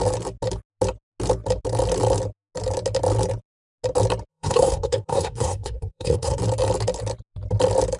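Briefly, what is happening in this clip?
Typing on a computer keyboard.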